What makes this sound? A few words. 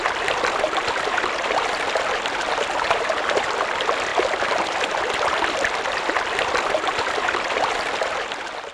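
running water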